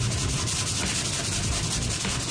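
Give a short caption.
Sandpaper on a hand-held sanding block, rubbed rapidly back and forth over the bare metal of a Vespa LX 150 body panel. The sanding smooths the panel after its dents have been hammered out, ready for paint.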